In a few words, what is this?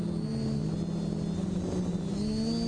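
quadcopter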